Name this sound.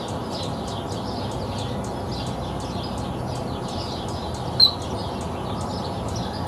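hummingbird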